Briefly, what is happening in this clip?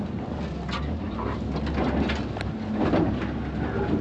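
Wind buffeting a microphone mounted on a pickup truck driving over rough ground, over a low rumble, with scattered knocks and rattles from bumps.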